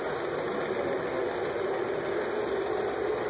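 Model trains running on a large layout: a steady hum and rumble of the electric motors and wheels on the track, with no breaks.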